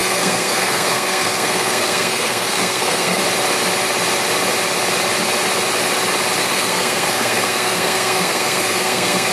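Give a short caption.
Mondial Prática 400 W stand mixer running steadily, its beaters whisking a thin liquid batter of eggs, sugar, milk and oil.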